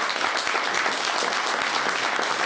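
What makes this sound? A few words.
applause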